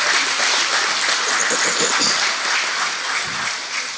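Congregation applauding, a steady clapping that tapers off near the end.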